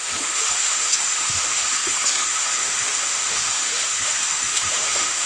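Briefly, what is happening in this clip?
A person eating fresh fruit by hand, with small clicks and mouth sounds of biting and chewing over a steady, rushing outdoor hiss that carries two constant high tones.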